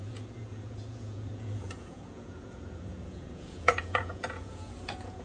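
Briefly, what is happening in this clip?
Chef's knife and a small bowl knocking and clinking on a wooden cutting board: a few faint taps.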